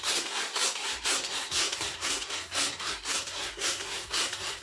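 Rhythmic rasping scrapes, about four strokes a second, from food being worked by hand during kitchen preparation.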